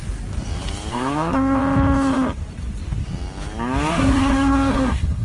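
Two long moos from a bull, starting about a second and about three and a half seconds in: each opens with a rising slide, then holds a steady low note for about a second. A constant low rumble runs underneath.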